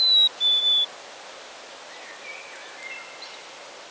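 A bird whistles two clear notes in the first second, the second a little lower than the first. Then comes only a faint outdoor hiss with a few soft, distant chirps.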